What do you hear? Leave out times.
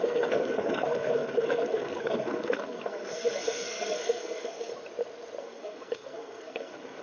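Scuba regulator breathing heard underwater through a camera housing.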